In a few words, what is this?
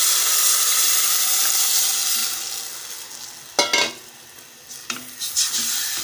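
sizzling food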